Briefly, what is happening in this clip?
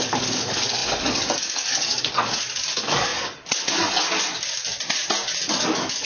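Belgian Malinois pup at bitework play: a dense run of scuffles and clicks as it scrambles on the hard kitchen floor.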